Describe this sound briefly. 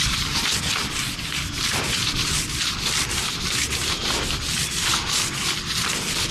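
Hand scraper scraping softened letter-glue residue off the flat side panel of a box truck, in a run of short, irregular scrapes.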